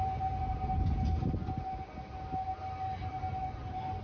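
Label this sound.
train whistle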